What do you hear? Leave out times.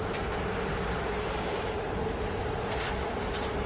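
Freight train of tank wagons rolling past close by: a steady rumble of steel wheels on rail.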